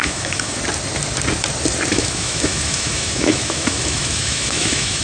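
Scattered light clicks and taps of cookware being handled, a utensil knocking against a pot while instant noodles are stirred, over a low steady background.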